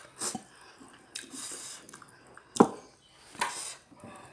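A person eating rice and jengkol balado with their fingers, close to the microphone: a few separate wet chewing and mouth noises, the loudest a sharp click a little past halfway.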